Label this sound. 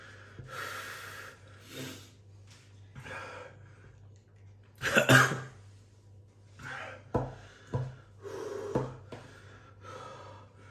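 breathing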